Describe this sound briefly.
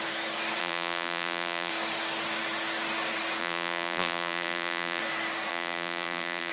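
Suction motor of a home-made screenprinting vacuum table running steadily with an even hum, holding the paper flat on the bed.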